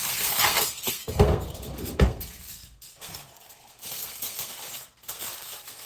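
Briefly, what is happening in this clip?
Aluminum foil being pulled from its box, torn off and crumpled by hand: a continuous crinkling rustle.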